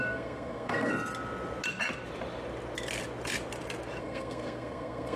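Metal clanks from brake drums and a brake drum micrometer being handled: a small ringing clink at the start, one sharp ringing clank about a second in, two lighter clinks around two seconds in, then faint handling ticks.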